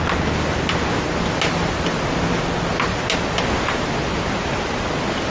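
About nine sharp plastic clicks and snaps at irregular intervals, the snap-fit clips of a Dell Chromebook 3100 2-in-1's display lid housing being worked by hand.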